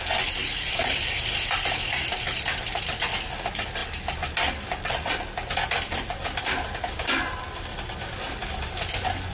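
Road bike drivetrain turned by hand on a repair stand: the chain runs over the new Ultegra chainring and the cassette with irregular ratcheting clicks, one sharper click about six and a half seconds in. The derailleur has just been adjusted and the shifting is being tested.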